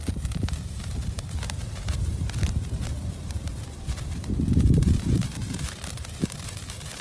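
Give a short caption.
Handheld spark-spraying fireworks hissing steadily as they shower sparks.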